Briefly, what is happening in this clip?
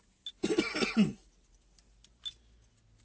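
Handling noises inside a car cabin: scattered knocks and rustles.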